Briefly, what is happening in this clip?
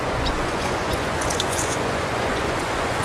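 Flower petals being plucked and bitten.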